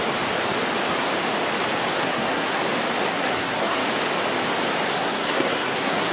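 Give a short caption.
Steady rush of water from a partly frozen waterfall, an even hiss with a few faint clicks.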